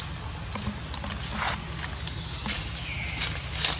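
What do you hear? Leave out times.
Steady high-pitched drone of insects, with faint short chirps and clicks scattered through it.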